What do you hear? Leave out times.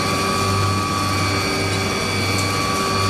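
CNC machining center cutting metal with an indexable end mill: a continuous high-pitched cutting tone over a low spindle hum, pulsing in a regular rhythm as the inserts work through the block.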